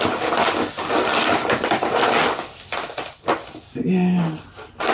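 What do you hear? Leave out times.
Paper padded mailer being torn open by hand.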